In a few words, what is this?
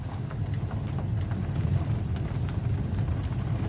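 wind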